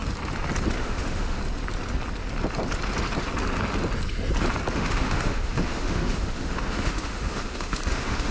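Mountain bike riding fast down a dirt bike-park trail: wind rushing over the microphone, with a constant rattle of tyres, chain and frame over the bumps.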